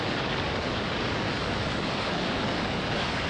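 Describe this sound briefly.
Snowmobile riding along a trail, heard from the rider's seat: a steady, dense rush of engine, track and air.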